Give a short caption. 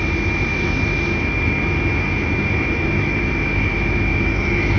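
Tammermatic T700 Lux touchless car wash at work.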